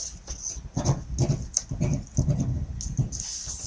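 Pen scratching on paper in a quick run of short, uneven strokes as a signature is written by hand.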